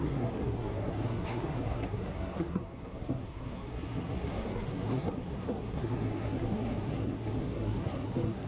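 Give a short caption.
Steady rumble and rattle of a moving passenger train, heard from inside a third-class coach, with a low running hum under it.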